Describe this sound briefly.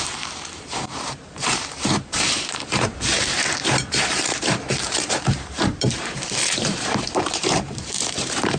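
Hands squishing and kneading slime, giving a dense run of crackles and pops.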